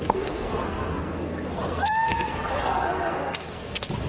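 Bamboo shinai striking and clacking together in several sharp cracks during kendo sparring, with a fighter's long kiai shout that rises in pitch about two seconds in.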